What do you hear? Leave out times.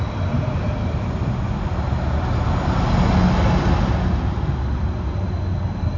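Transport for Wales Class 231 Stadler FLIRT diesel multiple unit running along the platform, its wheels and running gear giving a continuous rumble with a steady high whine.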